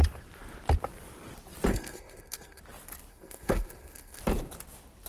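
Steel hand tamper striking down onto paver base of stone dust and aggregate in a pothole, compacting the layer: six separate thuds at irregular spacing.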